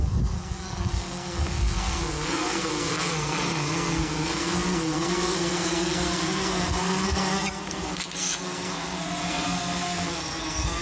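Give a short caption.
DJI Phantom 4 quadcopter's motors and propellers whining as it flies home and descends to land. The pitch wavers up and down with the motor speed.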